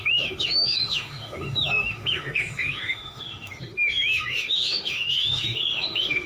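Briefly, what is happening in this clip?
Several caged songbirds singing at once: a dense, overlapping stream of fast, high chirps and twitters.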